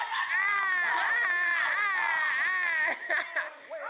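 A teenager's long, high-pitched vocal wail, wavering up and down in pitch for nearly three seconds and then breaking off into short voice sounds.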